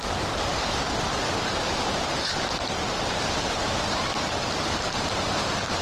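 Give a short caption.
Steady rushing of wind through the pines and over the microphone, with a few short light clicks.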